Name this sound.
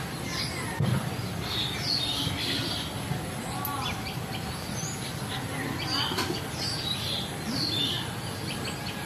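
rooster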